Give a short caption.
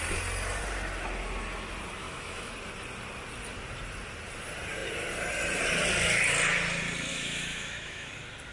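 City street traffic: a steady rumble of road vehicles, with cars swelling louder as they pass several times.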